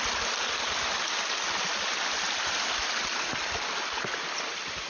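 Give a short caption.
Small stream waterfalls cascading over granite rock into a pool: a steady rushing, splashing hiss.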